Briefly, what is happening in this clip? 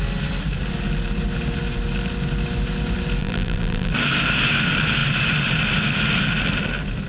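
Kawasaki Versys 1000's inline-four engine running hard at highway speed under rushing wind.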